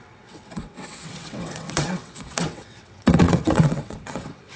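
A cardboard shipping box being handled and opened: scraping and a few sharp clicks, then a louder thump a little past three seconds in.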